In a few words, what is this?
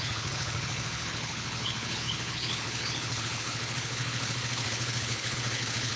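motorcycle engine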